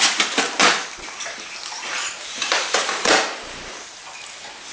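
Cardboard box scraping and crinkling as a boxer dog moves about inside it, in two clusters of sharp scuffs, the loudest just past three seconds in.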